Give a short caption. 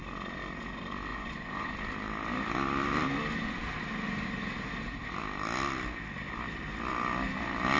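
Dirt bike engine heard from the rider's helmet while riding a narrow dirt trail, the revs rising and falling repeatedly as the rider opens and closes the throttle.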